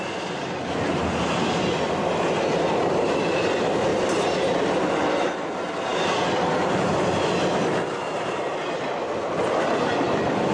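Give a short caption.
Double-stack intermodal freight train passing at speed: steady rolling rumble of container cars with clickety-clack of wheels over rail joints.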